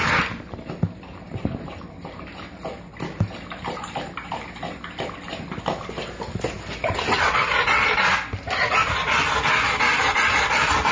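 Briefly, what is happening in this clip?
American bulldog panting hard after a run, in loud breathy stretches.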